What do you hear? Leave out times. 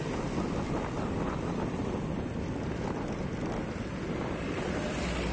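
Steady wind rumble buffeting the microphone on the move, mixed with the engine and tyre noise of motorbikes and scooters riding through street traffic.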